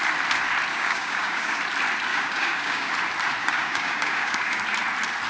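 Steady applause from a large audience, many people clapping at once.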